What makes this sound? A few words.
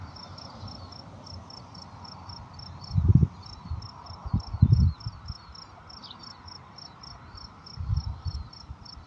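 cricket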